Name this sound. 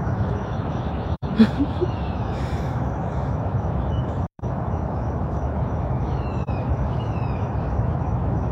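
outdoor ambience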